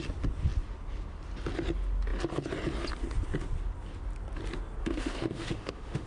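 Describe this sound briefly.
Small trowel scraping and stirring a wet aircrete mix of cement, vermiculite and shaving foam against the sides of a plastic bucket, in irregular strokes.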